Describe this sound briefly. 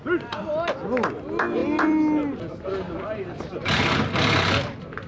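Indistinct voices of baseball players and spectators shouting and calling out.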